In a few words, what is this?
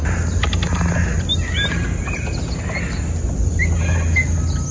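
outdoor ambience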